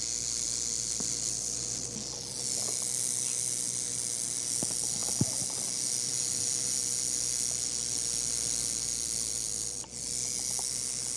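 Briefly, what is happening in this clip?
Rattlesnake shaking its tail rattle in a continuous high-pitched buzz, the defensive warning of a disturbed snake.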